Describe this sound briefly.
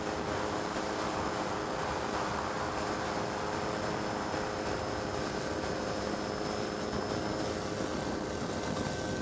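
Helicopter noise as heard aboard the aerial camera helicopter: a steady rumble and rush with faint steady tones.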